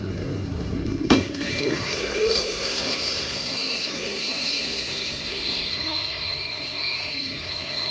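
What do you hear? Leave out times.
Handheld electric circular saw cutting a sheet of plywood.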